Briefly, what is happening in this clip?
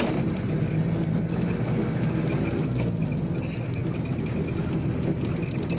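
Steady road and engine rumble heard from inside a moving vehicle's cabin.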